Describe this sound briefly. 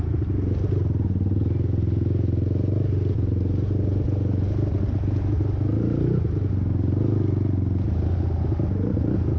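Sport quad's 450 cc single-cylinder four-stroke engine running hard under load, its note rising and falling with the throttle as the ATV rides a rough dirt trail.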